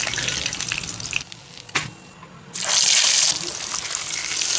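Fish frying in hot oil in an iron kadai, a steady sizzle. About one and a half seconds in it drops almost to quiet, then a loud hiss lasts under a second, and the sizzle then goes on.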